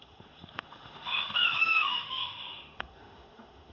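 A rooster crows once, about a second in, a single call lasting about a second and a half that drops in pitch at the end.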